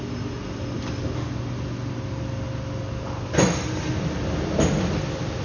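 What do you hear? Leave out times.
Steady low hum inside a stationary C751B metro train car, with its onboard equipment running.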